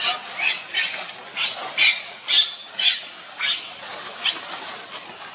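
A macaque giving short, high squeaks over and over, about two a second, stopping about four and a half seconds in.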